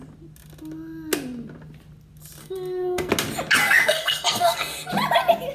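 A sharp click about one and a half seconds in, then children burst into loud laughter and giggling from about three seconds in.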